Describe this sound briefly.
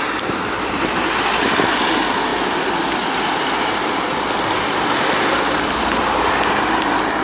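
Road traffic.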